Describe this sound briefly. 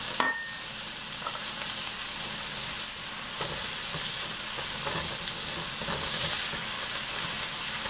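Chopped tomatoes and cilantro sizzling steadily in hot oil with garlic and cumin seeds in a nonstick wok, stirred with a spatula.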